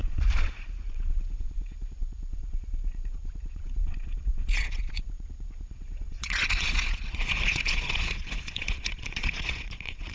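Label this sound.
rustling vegetation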